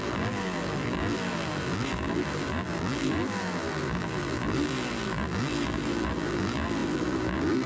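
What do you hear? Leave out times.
Several vintage 250 cc motocross bikes running at the starting gate, their riders blipping the throttles so the engine notes keep rising and falling over one another.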